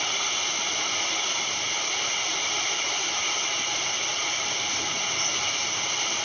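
Steady, loud hiss that does not change, high-pitched, with no other events.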